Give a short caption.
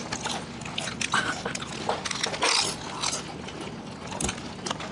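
Close-up eating sounds of several people biting and chewing crisp fuchka (puri shells topped with sev): scattered small crunches and mouth noises.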